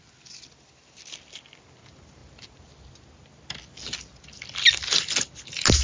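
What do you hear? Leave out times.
Glossy slime being squeezed and pressed out of small plastic cups.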